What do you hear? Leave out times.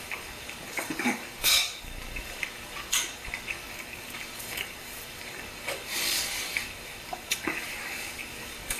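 Fork and cutlery clinking against a plate while eating.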